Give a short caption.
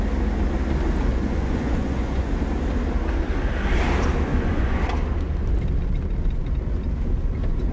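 Car engine and road noise heard from inside the moving car's cabin.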